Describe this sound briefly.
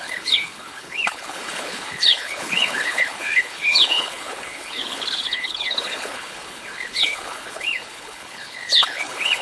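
Small birds chirping and twittering, many short high calls and quick trills repeating throughout over a soft background hiss.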